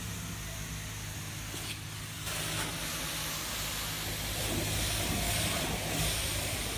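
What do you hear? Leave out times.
High-pressure car wash wand spraying water against a pickup truck, a steady hiss of spray over a constant low hum.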